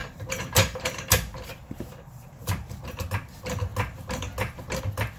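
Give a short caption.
Hydraulic floor jack being worked under the front of a Nissan Elgrande van: a string of irregular metallic clicks and clanks as it raises the front, over a low steady hum.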